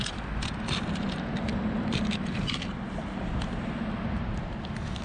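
Utility knife slitting open a cardboard parts box: scattered sharp clicks and scrapes of the blade and the box being handled, over a steady low hum.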